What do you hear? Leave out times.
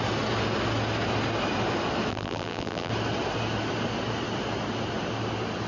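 JR East E233-7000 series electric train pulling into a station platform.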